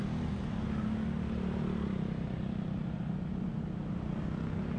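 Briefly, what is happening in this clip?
Street traffic of motorbikes passing: a steady engine rumble.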